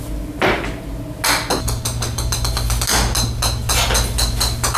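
A thin stick swung like a golf club knocks against a wooden floor: four sharp hits with lighter clicks and clatter between them.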